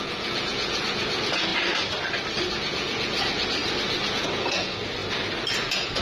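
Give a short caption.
Workshop machinery runs steadily while a steel mould for plastic tap spouts is opened and handled.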